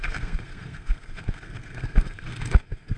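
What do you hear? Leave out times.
A Giant mountain bike ridden fast down a rough dirt and rock trail: tyres rumbling over the ground, with frequent sharp knocks and rattles as it hits bumps, coming in rough clusters. Wind rushes on the microphone.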